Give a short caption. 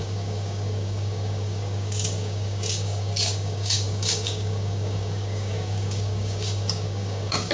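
Kitchen scissors snipping pandan leaves.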